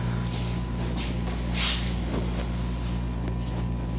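Soft rustles and swishes of a woven wool-blend jacket being handled and taken off, over a steady low hum.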